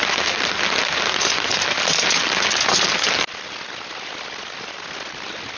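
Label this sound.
rain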